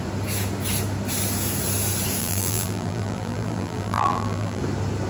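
Extra virgin olive oil aerosol spray can hissing in a few short bursts, then one longer spray of about a second and a half that stops about two and a half seconds in. A single short knock follows about a second later.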